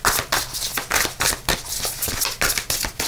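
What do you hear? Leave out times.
A deck of tarot cards being shuffled by hand.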